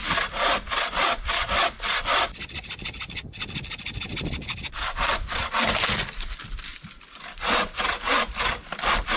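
Hand saw cutting through wood in quick, even strokes, about four a second, with a short break about three-quarters of the way through.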